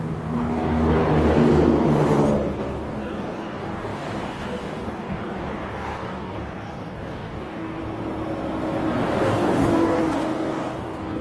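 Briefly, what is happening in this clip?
Heavy-duty rotator wrecker's diesel engine running steadily as its boom holds and moves a suspended load.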